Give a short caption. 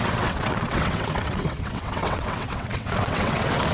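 Plastic cover of a FlowerHouse pop-up greenhouse crinkling and rustling in uneven surges as it is handled during setup.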